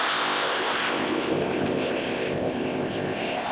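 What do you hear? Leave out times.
Twin jet engines of F/A-18F Super Hornets running loud on a carrier flight deck, a high whine sliding up and down in pitch over the roar.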